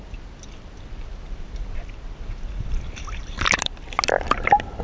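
Water splashing and sloshing against an action camera's waterproof housing as it is dipped below the surface beside a sailboat: a low steady rumble of moving water, then a cluster of sharp splashes about three and a half seconds in.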